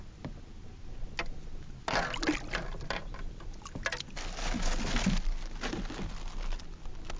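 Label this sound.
water splashing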